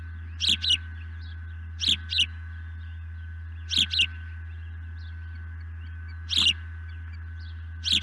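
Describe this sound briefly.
Osprey calling from overhead.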